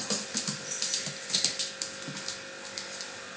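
Chihuahua puppy's claws clicking on a tile floor as it scampers about: a quick, irregular run of small clicks that stops about two and a half seconds in.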